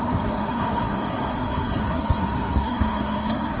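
Steady hum of a running LG VRF outdoor unit, its condenser fans and inverter compressor, with a few faint steady tones above a low rumble.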